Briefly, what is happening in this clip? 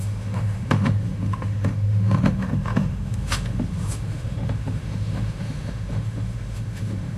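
Irregular small clicks and scrapes of a screwdriver turning out the screws of a laptop's bottom case, with the odd light knock of hands on the case, over a steady low hum.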